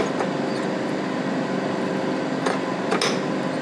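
Spoon stirring rice and beans in a stainless steel pot, clinking against the side three times: once just after the start and twice near the end. Under it runs a steady hum from a kitchen appliance's fan.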